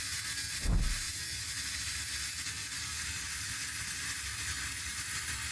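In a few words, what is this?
beard trimmer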